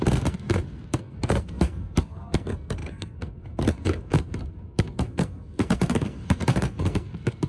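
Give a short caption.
Aerial fireworks shells bursting in rapid succession, a dense, continuous barrage of bangs and crackling.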